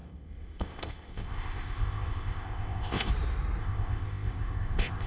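Handling sounds at a car's open rear door as a jacket and bag are loaded onto the back seat: rustling, with a few sharp clicks and knocks, over a steady low rumble that grows stronger about one and a half seconds in.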